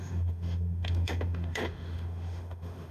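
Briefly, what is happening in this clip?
Metal clicks and light scrapes as new brake pads are worked into the caliper bracket by hand.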